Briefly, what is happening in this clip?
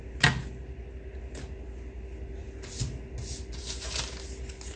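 Clear plastic packaging bags rustling and crinkling as small parts are handled on a tabletop.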